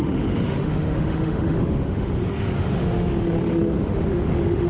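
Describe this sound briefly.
Jet ski engine running at steady high speed under way, holding a nearly constant pitch with small wavers, over a steady rush of wind and water.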